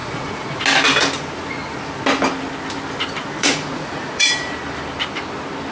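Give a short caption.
Stainless steel bowl and metal spatula clinking and knocking against each other and the gas stove's grate as the bowl of grated pumpkin is set on the burner: a string of separate sharp metallic clinks.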